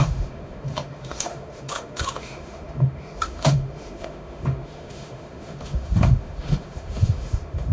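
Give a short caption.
Scattered light clicks and knocks of small plastic toys and balls being bumped about, with soft low thumps, as a baby crawls among them on a foam play mat.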